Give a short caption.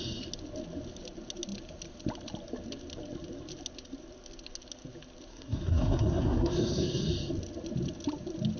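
Scuba diver breathing through a regulator, heard underwater.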